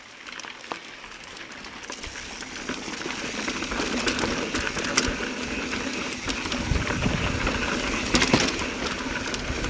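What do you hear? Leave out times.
Mountain bike rolling over a rocky trail.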